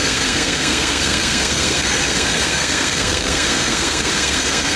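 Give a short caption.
Motorcycle engine running at a steady cruise, mixed with steady wind and road rush over the microphone.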